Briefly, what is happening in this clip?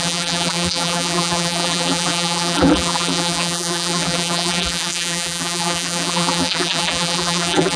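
Spring water pouring steadily from a spout into a bucket, a constant trickling hiss. A few sharp knocks and rustles as stones are gathered from the leaf litter.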